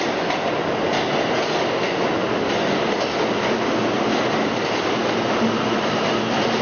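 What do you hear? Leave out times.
New York City subway R160 train running into an underground station and braking to a stop: a loud rush of wheel and track noise with clacking over rail joints.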